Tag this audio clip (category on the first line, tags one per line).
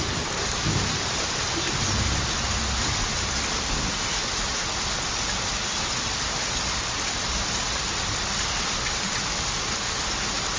Soundscapes > Nature
field-recording
nature
rain
storm
thunder
thunderstorm
weather
wind